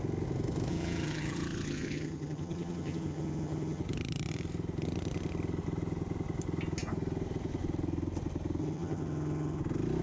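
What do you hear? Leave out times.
Dinli A450 quad's engine running under load, its pitch rising and falling as the throttle is opened and eased along the dirt track.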